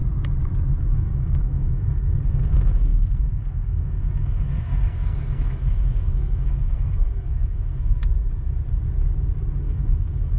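Steady low rumble of a Toyota Camry's engine and tyres heard from inside the cabin while driving, with a swell of road hiss about halfway through.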